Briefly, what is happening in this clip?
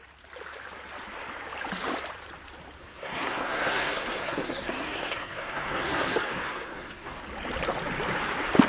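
Small sea waves breaking and washing over a pebble beach.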